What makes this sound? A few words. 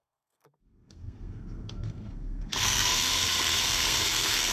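cordless ratchet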